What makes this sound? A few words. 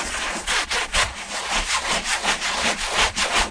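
scrub brush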